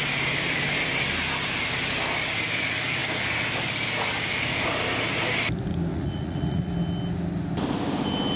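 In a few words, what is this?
pressure washer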